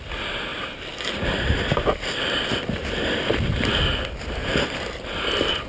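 Footsteps of people walking through dry fallen leaves: an uneven run of rustling, crunching steps with a few sharp snaps.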